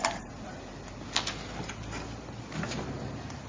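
A few sharp clicks and clacks of metal parts as a bicycle trailer's wheel is taken off: a quick pair at the start, another about one and a half seconds in, then fainter ticks.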